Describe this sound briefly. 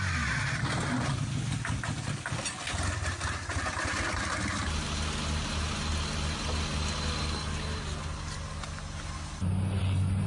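A run of vehicle sounds.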